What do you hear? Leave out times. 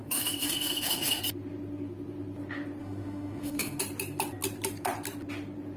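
A wire whisk clinking and clattering against a bowl as eggs and milk are beaten.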